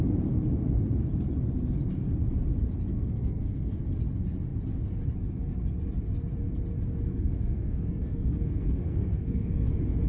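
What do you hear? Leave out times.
Airbus A340-600 landing rollout heard from inside the cabin.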